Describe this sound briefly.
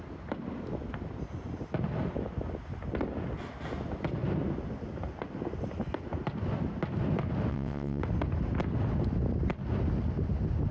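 Aerial fireworks display.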